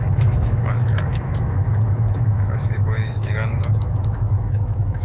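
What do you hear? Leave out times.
Steady drone of a car heard from inside the cabin while driving, engine and road noise with a strong low hum.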